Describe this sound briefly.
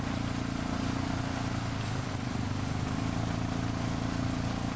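Vehicle engine running steadily as it drives, a low, even drone.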